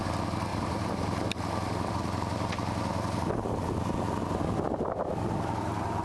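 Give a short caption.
Fishing boat's engine running steadily, with water rushing and splashing along the hull.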